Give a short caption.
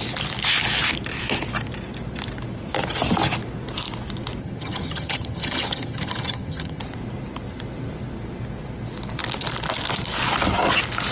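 Plastic shrink-wrap on a Blu-ray case crinkling and rustling as it is handled.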